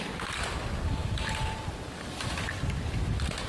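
Slalom gate poles knocked aside by a passing ski racer: a series of irregular sharp clacks, over a low rumble of wind on the microphone.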